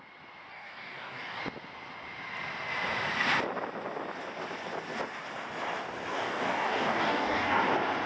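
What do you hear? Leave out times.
Airbus A321 jet engines at takeoff power as the airliner lifts off and climbs out.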